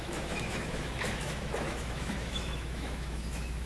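Many people's footsteps on a hollow wooden stage floor: scattered, irregular faint knocks as a group walks across, over a low steady hum.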